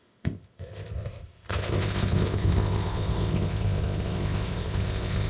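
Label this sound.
reciprocating saw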